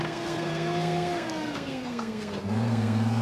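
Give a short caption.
Jeep engine running as it drives along a dirt road.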